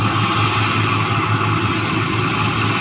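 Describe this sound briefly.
New Holland 1545 rice combine harvester running steadily as it harvests paddy: engine and threshing machinery making a constant low hum with a steady higher whine above it.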